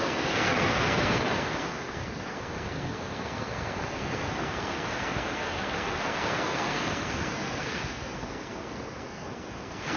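Small surf waves breaking and washing up a sandy beach. A louder breaker comes about half a second in and another near the end, with a steady softer wash in between.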